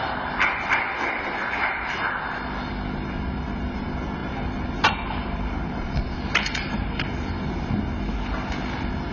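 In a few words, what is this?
snooker balls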